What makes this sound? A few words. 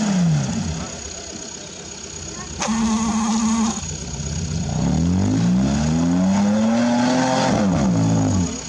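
SUV engine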